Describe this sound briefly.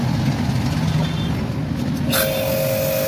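A motor vehicle engine running close by amid street traffic.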